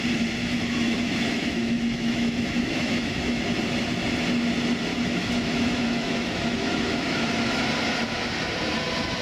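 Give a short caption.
A DB Class 101 electric locomotive hauling an Intercity train pulls into the platform.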